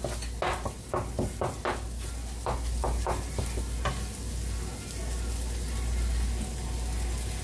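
Wooden spatula knocking and scraping against a metal skillet as eggs are stirred and scrambled, over a steady sizzle of the eggs frying in oil. The knocks stop about four seconds in, leaving only the sizzle.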